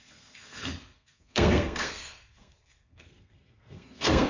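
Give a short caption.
Drywall being broken and pulled off wall studs by hand: irregular cracks, knocks and crumbling as pieces snap off and drop.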